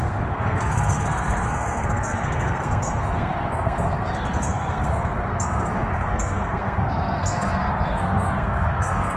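Outdoor rural ambience: insects, likely crickets, trilling in repeated short high-pitched pulsed bursts, with a few bird chirps, over a steady background hiss and low rumble.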